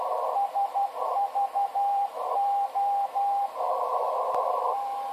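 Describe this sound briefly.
Morse code from the Olympia Radio (SVO) coastal station on 8424 kHz, heard through a Kenwood TS-590S receiver in CW mode: a steady mid-pitched beat tone keyed into dots and dashes, with a few long unbroken stretches of tone. Bursts of hissy static fill the receiver's narrow CW filter in between.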